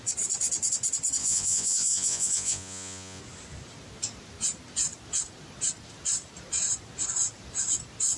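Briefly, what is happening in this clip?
Pen strokes scratching on paper, back and forth as in hatching.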